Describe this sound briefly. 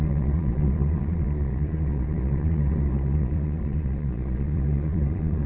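Road and wind noise of a car driving along.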